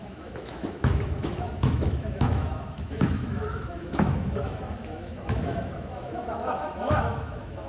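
Basketball bouncing on an indoor gym floor as players dribble, about seven sharp bounces spaced roughly a second apart, in a large hall.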